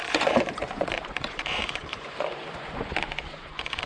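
Wind buffeting the microphone, with a jumble of short knocks, clicks and rustling from gear being handled on a fishing kayak.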